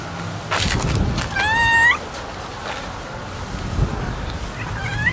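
Black-and-white cat meowing twice: two short calls about three seconds apart, each rising in pitch at the end, the first louder. A rustle comes just before the first meow.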